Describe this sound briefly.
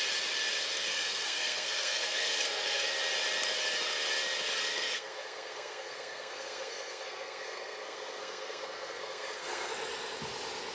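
A model soil conveyor running, with soil pouring off its belt: a loud, steady whirring mixed with the hiss of falling earth.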